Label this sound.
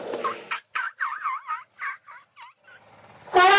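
elephant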